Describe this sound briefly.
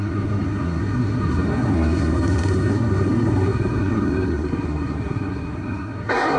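Freight train led by locomotive 8649 approaching and passing.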